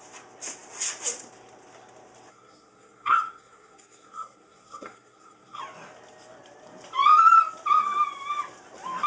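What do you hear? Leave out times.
Saint Bernard puppies yipping and whining as they play-fight, with scuffling between calls.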